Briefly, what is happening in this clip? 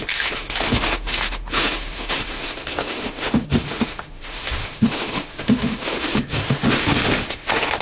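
Plastic food packaging (pasta and bulgur packets, a clear plastic bag) crinkling and rustling in irregular bursts as it is handled and laid into a drawer, with occasional knocks.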